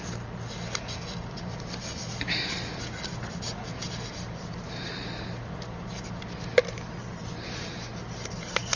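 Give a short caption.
Small slips of paper being folded and creased by hand, with light rustling and occasional crisp clicks, over a faint steady low hum.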